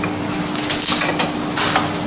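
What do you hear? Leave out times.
Light metallic clicks and clinks, scattered irregularly, as the change gears of a metal lathe's gear train are fitted and rocked by hand to set their mesh and backlash. A faint steady hum runs underneath.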